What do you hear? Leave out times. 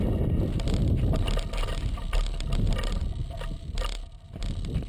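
36-inch Coker unicycle tyre rolling down a dry dirt and gravel trail, picked up by a camera on the unicycle's frame.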